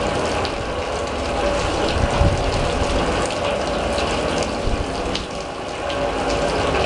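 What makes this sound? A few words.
rain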